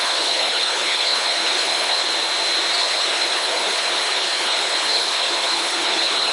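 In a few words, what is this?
CNC router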